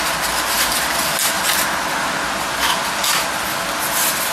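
A handful of short, faint clicks and rustles from hands handling small balsa parts and tools on a plastic-covered building board.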